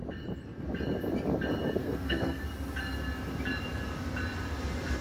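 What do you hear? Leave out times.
Amtrak Southwest Chief passenger train rolling into the station.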